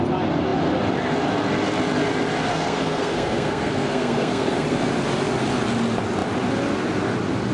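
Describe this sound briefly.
A pack of dirt-track race cars running at speed, many engines sounding together, loud and steady.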